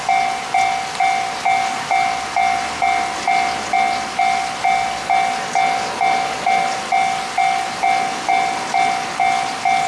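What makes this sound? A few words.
level crossing bell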